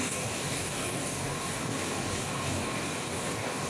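Steady rushing noise of a fire hose at work: the water jet and the fire engine's pump running without a break.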